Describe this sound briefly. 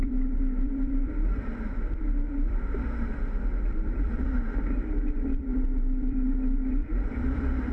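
Jeep Wrangler driving an off-road trail, its engine running steadily under a heavy low rumble, heard from a camera on the front bumper.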